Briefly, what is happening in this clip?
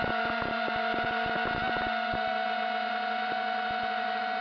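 Quadcopter drone's electric motors and propellers whining steadily, heard close from the drone's own onboard camera, with frequent sharp clicks.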